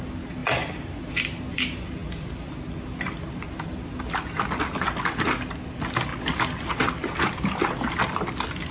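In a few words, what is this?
plastic bottle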